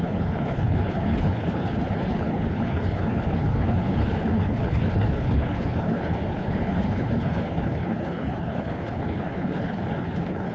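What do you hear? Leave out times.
Isuzu Turquoise midibus's diesel engine idling steadily while the bus stands at the kerb.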